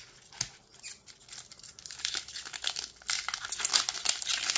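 Foil wrapper of a Pokémon trading card booster pack crinkling and tearing as it is ripped open by hand, starting about two seconds in and getting louder toward the end. A few soft taps come before it.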